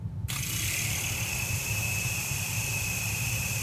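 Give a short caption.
Syma S107C mini coaxial RC helicopter's small electric motors whining as its rotors spin.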